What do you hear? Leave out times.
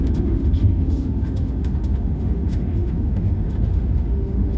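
Inside an airliner cabin during the landing rollout, a loud, steady rumble of jet engines and wheels on the runway.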